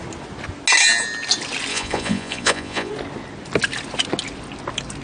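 A metal dish clanks once with a brief ring about a second in, followed by light knocks and clicks of kitchenware and plastic water containers being handled.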